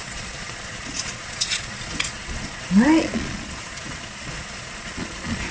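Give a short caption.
Minced beef and red onions frying in a large pan: a steady sizzle, broken by scattered sharp clicks and pops and an occasional knock.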